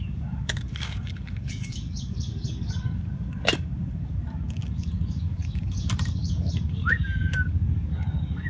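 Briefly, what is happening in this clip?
Birds chirping over a steady low background rumble, with a few sharp metallic clinks from the steel food container and bowl.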